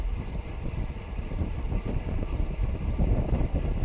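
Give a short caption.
Wind rush and road rumble on a rear-facing bike camera's microphone on a road bike at about 25 mph.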